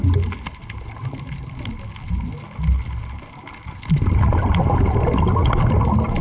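Underwater sound on a coral reef: scattered sharp clicks and low bubbling surges. About three and a half seconds in it turns into a louder, continuous rush of gurgling water.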